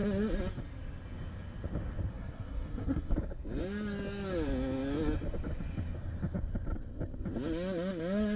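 85 cc two-stroke motocross bike engine revving hard in three spells, its high note wavering up and down as the throttle works, with a rushing noise and no clear engine note between the spells.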